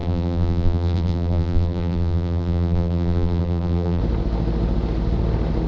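Sparrowhawk gyroplane's engine and pusher propeller running steadily at low power while taxiing, heard from inside the open cockpit as an even, unbroken drone.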